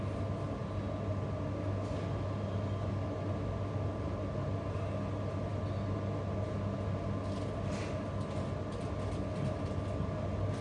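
Steady hum of a JR Hokkaido 721 series electric train's onboard equipment, heard from inside the car while it stands at a station, with a few faint clicks about seven and a half seconds in.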